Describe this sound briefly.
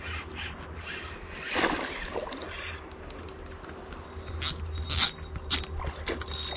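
Spinning reel and rod being handled while a hooked fish is reeled in.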